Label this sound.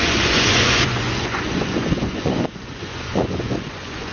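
vehicle engine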